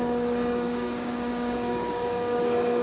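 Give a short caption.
Steady machine hum in a woodworking shop, a single pitched drone that holds throughout.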